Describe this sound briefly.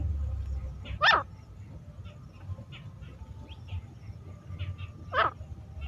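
Female grey francolin calling.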